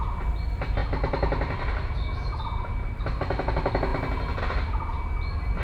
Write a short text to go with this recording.
Sitting in the park, Construction noise, Birdsong, Insects sound, Aircraft flying through, Binaural recordings